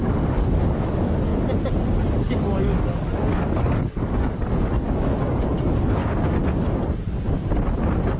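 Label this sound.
wind noise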